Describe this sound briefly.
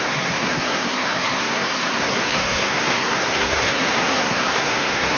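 Shallow floodwater flowing steadily over the ground.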